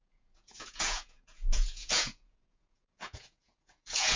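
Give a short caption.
Panini sticker packet being torn open and the stickers handled: a few short papery tears and rustles, with a couple of soft bumps.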